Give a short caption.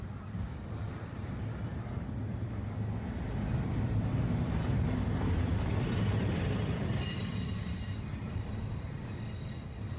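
Double-stack intermodal freight train's well cars rolling past close by: a steady rumble of steel wheels on the rails.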